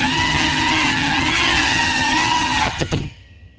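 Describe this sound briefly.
GEPRC Cinelog35 cinewhoop drone's brushless motors and ducted propellers whining, the pitch rising and falling with throttle.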